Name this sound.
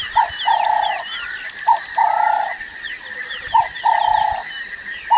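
frog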